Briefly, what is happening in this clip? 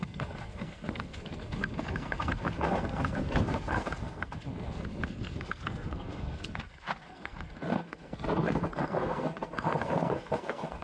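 Mountain bike ridden fast down a dirt forest trail: tyres rolling over dirt, leaves and roots, with constant knocks and rattles from the bike and a low rumble of wind on the camera microphone.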